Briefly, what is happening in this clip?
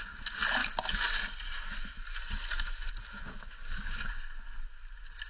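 Wind buffeting the microphone in gusts, over irregular rustling and scraping of dry palm fronds.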